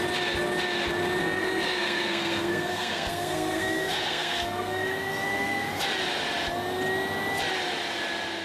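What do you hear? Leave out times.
1980s Hoover Compact Deluxe 800 cylinder vacuum cleaner running, a little bit grumbly, its pitch wavering up and down.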